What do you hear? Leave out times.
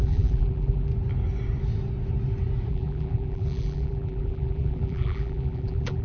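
Car interior noise from a standing car: a low steady rumble with a constant hum, while cars pass by outside on the wet street.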